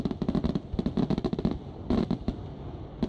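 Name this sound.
fireworks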